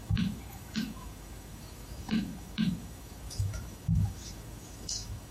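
About six faint clicks from a laptop being worked by hand, at irregular intervals, with a softer low thump about four seconds in.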